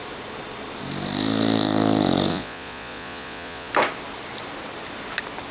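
English bulldog snoring in its sleep: one long snore starting about half a second in and lasting under two seconds, followed by two short clicks later on.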